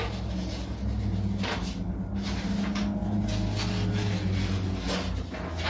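Paper sheets being handled and pressed against a wall panel: a few scattered sharp taps and rustles over a steady low room hum.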